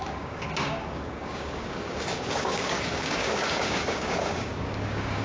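Hand handling of blind (pop) rivets while they are pushed into the holes of a body-tub corner bracket: a sharp click about a second in, then a couple of seconds of rustling and small clinks around the middle.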